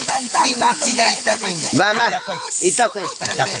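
People talking back and forth in rapid conversation, over a steady high-pitched drone of rainforest insects.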